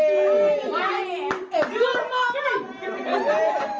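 A small group of people talking and cheering over one another after a held sung note at the start, with a sharp hand clap about one and a half seconds in.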